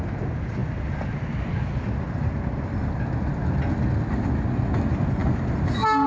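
ALCO RSD-16 diesel-electric locomotive hauling loaded ore hopper cars past at speed: steady rumble of the diesel engine and the wheels on the rails, growing as it comes close. Near the end the locomotive gives one short blast on its horn.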